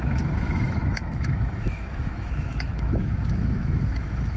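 Steady low outdoor rumble, with a few small sharp clicks, about a second in and again about three seconds in.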